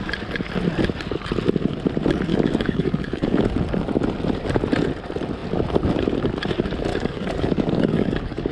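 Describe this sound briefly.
Road bike clattering over cobblestones: a dense, unbroken rattle of jolts from the bike and its handlebar fittings.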